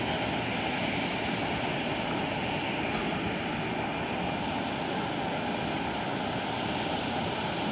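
Airbus A380 being moved by a towbarless tow tractor: a steady high turbine whine over an even rumble that does not change.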